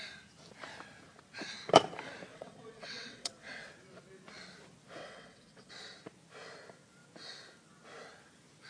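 A lifter breathing hard between barbell lifts, short puffing breaths about every second. About one and a half seconds in, a single sharp clank as he handles the loaded barbell and its plates.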